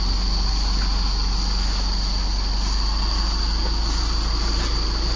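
Isuzu D-Max 3.0 Ddi four-cylinder turbodiesel pulling at low, steady engine speed as the loaded 4x4 pickup crawls up a muddy dirt track. A steady high-pitched insect drone runs over it.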